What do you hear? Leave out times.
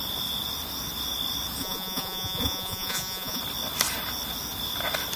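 Crickets chirping in a steady chorus.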